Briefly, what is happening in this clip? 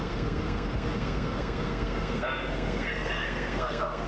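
Steady low drone of the ship's engines and deck machinery, mixed with wind, as the ship is manoeuvred to hold station.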